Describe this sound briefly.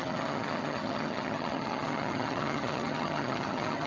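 Steady room noise with a low, even hum, and no distinct events.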